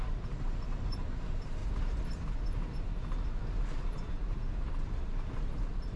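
JKSRTC bus driving at speed on a highway, heard from inside the driver's cabin: a steady low rumble of the running bus.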